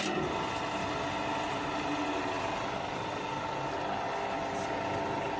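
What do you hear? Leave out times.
Citrus peel screw press dewatering machine running with a steady motor and gear hum, broken by a few sharp knocks and scrapes of a steel shovel against the steel peel bin.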